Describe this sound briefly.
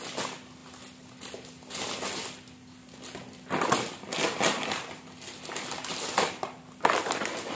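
Clear plastic party bags and snack packets crinkling and rustling in irregular bursts as snacks are packed into the bags by hand, over a faint steady hum.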